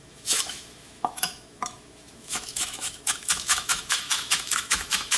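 Chef's knife mincing green onion on a wooden cutting board: a few scattered knocks, then from about two and a half seconds in a quick, even run of blade taps on the board, about six a second.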